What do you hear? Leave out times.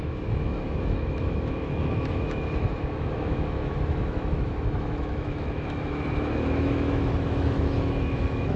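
Motor scooter running along the road, with heavy wind rush on the microphone and a steady engine drone underneath.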